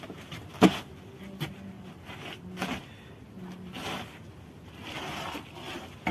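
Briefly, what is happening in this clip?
Thin flatbread being handled at an earthen tandoor oven: soft rustling and scraping with scattered sharp knocks.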